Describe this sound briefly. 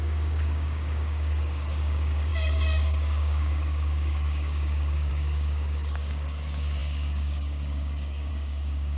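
Passenger train pulling out of a station and drawing away.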